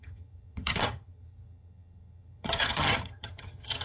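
Small hard makeup items (cases, compacts, brushes) clicking and knocking as they are handled and set down. There is a sharp click about a second in, a quick run of clicks near three seconds and one more near the end, over a steady low hum.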